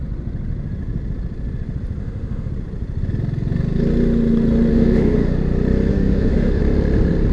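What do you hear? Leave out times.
Piaggio MP3 530 three-wheeled scooter being ridden, with engine and road noise heard from the saddle.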